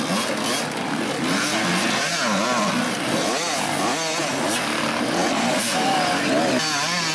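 Several enduro dirt bikes revving unevenly at low speed, engines rising and falling in pitch over one another as the riders work the throttle over log obstacles.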